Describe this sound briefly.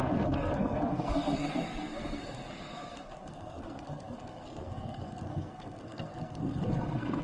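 Scuba regulator breathing heard underwater: rumbling, gurgling exhaust bubbles.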